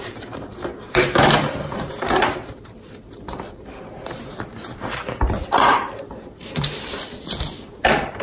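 Paper plates being handled: a handful of short rustles and knocks, the loudest about six seconds in, and a plate set down on the table about eight seconds in.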